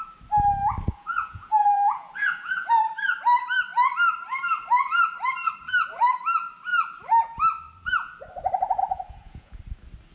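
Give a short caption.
Gibbons singing: a long series of upward-swooping calls that come faster and climb in pitch.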